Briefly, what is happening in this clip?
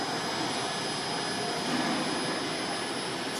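Steady machine noise of an automated warehouse floor where robot arms and AGVs are at work: an even rushing hum with faint, thin high whines on top and no distinct knocks.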